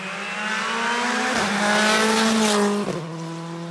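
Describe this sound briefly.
Hyundai i20 R5 rally car's 1.6-litre turbocharged four-cylinder engine driven flat out through corners, revving up and dropping back again and again with fast gear changes, over several passes.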